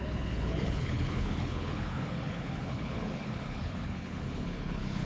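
A low, steady motor-vehicle engine rumble, swelling slightly about half a second in and again near the end.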